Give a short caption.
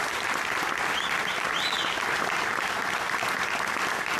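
Concert hall audience applauding, a dense, even clapping that holds steady throughout.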